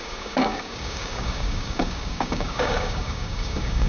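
Wooden beehive boxes knocking as a medium super is lifted off the stack and handled: one sharp knock about half a second in, then a few lighter knocks.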